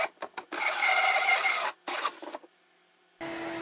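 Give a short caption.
Cordless Makita drill spinning a 6-inch hole saw through plywood in several bursts with short stops, its motor whining under the cut. After a brief silence, a shop vacuum runs steadily with a low hum, sucking up the sawdust.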